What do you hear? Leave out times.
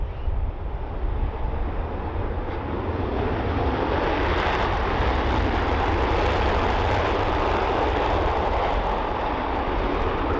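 Jet noise from an F-15E Strike Eagle's twin Pratt & Whitney F100 turbofans running on the runway.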